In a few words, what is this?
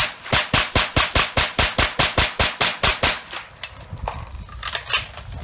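rifle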